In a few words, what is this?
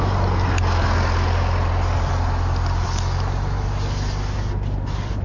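truck engine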